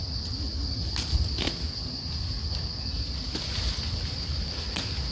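Steady, faint high-pitched insect drone over a low rumble, with a few sharp clicks about one and a half seconds in and again near the end.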